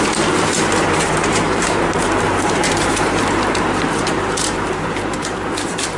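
Five-week-old whippet puppies eating kibble together from a stainless steel pan: a busy jumble of chewing and crunching, with many small clicks of pellets and teeth on the metal and small puppy vocal sounds, fading toward the end.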